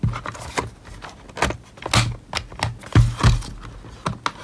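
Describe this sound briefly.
Small plastic clicks and taps from handling a Sony D-311 Discman during reassembly.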